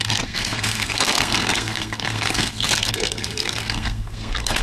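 Cellophane packaging crinkling as wrapped items are handled close to the microphone, in irregular rustles, with a sharp tap near the end.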